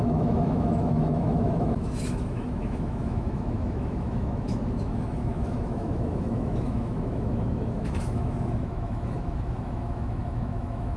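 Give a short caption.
Steady cabin noise of an Airbus A350 at cruise altitude: a constant rush of airflow over the fuselage with a low engine drone.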